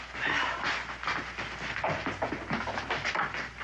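Clothing rustling and shuffling movement as a dress is hastily pulled on, then a sharp click about three seconds in as a wooden plank door's latch is lifted and the door opened.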